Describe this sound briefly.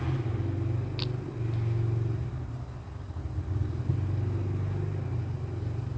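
A steady low rumbling hum.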